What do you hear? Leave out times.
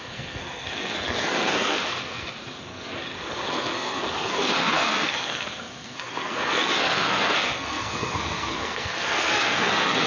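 Small waves washing up on a sandy shore.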